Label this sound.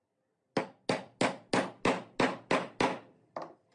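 wood knocking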